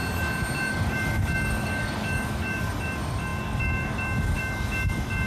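Railroad grade-crossing warning bell ringing steadily with a high, repeating ding, over the low rumble of autorack cars rolling slowly past. A couple of sharp clanks from the cars stand out, about a second in and near the end.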